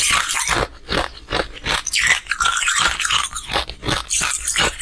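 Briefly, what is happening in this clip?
Close-miked crunching and chewing of ice blocks coated in green powder: rapid, irregular crunches, broken by a few brief lulls.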